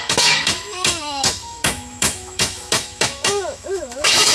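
Knife chopping food, quick uneven strokes about three to four a second, with a short burst of hiss near the end.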